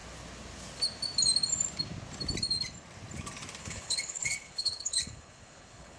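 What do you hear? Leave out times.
Hand-cranked pasta machine cutting dough into noodles, its rollers giving low rumbling knocks.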